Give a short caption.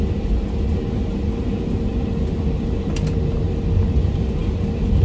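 Airbus A320neo taxiing, heard from inside the cabin: a steady low rumble from the wheels rolling on the taxiway, with a steady hum from the idling engines.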